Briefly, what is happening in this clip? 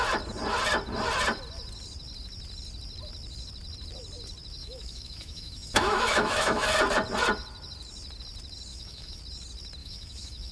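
An engine being cranked over and over without catching.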